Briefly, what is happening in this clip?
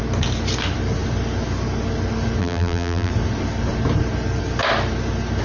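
Plastic fairing panel of a Kymco Super Z 125 scooter being fitted by hand.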